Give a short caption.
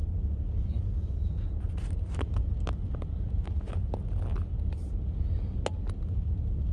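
Steady low rumble of a car driving slowly on uncleared, snow-covered roads, heard from inside the cabin.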